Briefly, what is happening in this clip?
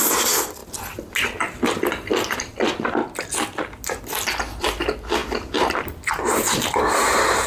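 Close-miked chewing of grilled small octopus (nakji horong-i) wrapped in spicy green onion kimchi: a steady run of quick chewing clicks.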